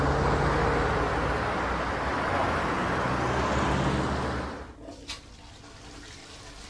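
Steady road traffic and vehicle engine noise. About four and a half seconds in it cuts off abruptly to faint, quiet room tone.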